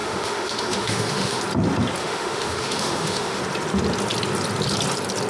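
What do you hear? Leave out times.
Hot tap water running steadily into a sink over a boiled bear skull, with scattered clicks and scrapes of a knife working meat off the bone.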